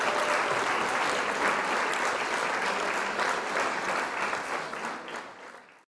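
Audience applause, many hands clapping in a dense patter, fading down near the end and cutting off abruptly about five and a half seconds in.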